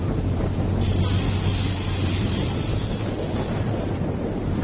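Sportfishing boat's engines running steadily with a low hum, under wind gusting across the microphone and the wash of water at the stern.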